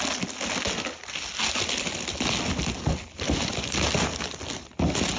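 Plastic poly mailer bag being torn open and crumpled by hand: crinkling and rustling with sharp tearing snaps.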